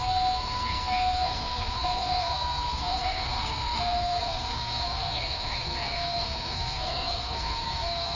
Bird calls, Traffic noise, Stream, Outside restaurant, A small village in the morning